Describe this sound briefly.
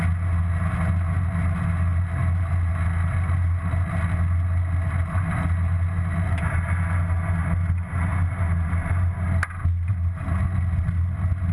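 Steady rumble of riding on a bicycle, picked up by a bike-mounted GoPro: wind and tyre noise running on without a break.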